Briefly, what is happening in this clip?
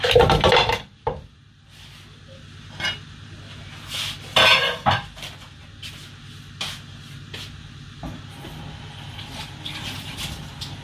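Kitchen pots and dishes clattering.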